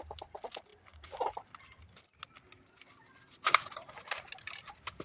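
A small blade cutting through the heat-shrunk plastic bottle band on a bundle of lidi broom sticks: irregular light clicks and plastic crackles, with a louder cluster a little past halfway.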